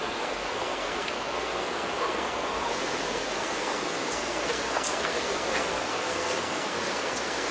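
Steady rush of river water flowing over a shallow riffle, with a few faint clicks.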